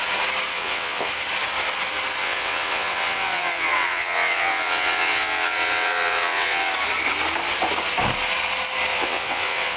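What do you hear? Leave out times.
Handheld electric angle grinder cutting into a Kärcher pressure washer's casing. The motor's whine sags and recovers again and again as the wheel bites and is eased off, over the hiss of the cut.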